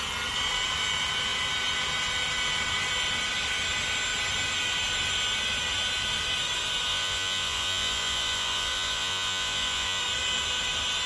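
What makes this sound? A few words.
rotary polisher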